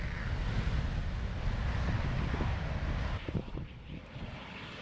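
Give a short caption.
Northrop F-5E Tiger's twin turbojet engines at takeoff power.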